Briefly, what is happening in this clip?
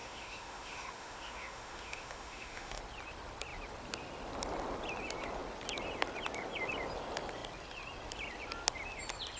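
Birds chirping: many short, high chirps in quick succession, over a steady background hiss.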